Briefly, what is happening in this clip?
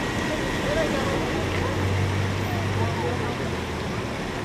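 Vehicle engines idling with a low steady hum over street noise, with indistinct voices in the background.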